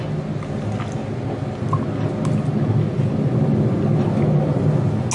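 A steady low rumble, with a few faint short clicks of swallowing as a person drinks from a plastic cup.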